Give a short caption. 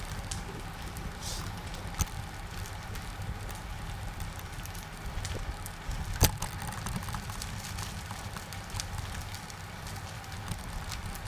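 Wind noise on the microphone and the rattle and tyre noise of a bicycle being ridden, with a few sharp knocks.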